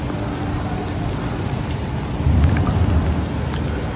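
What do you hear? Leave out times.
Steady hiss of light rain falling.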